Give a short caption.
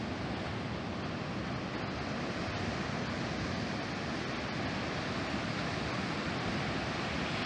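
Ocean surf breaking and washing up a sandy beach.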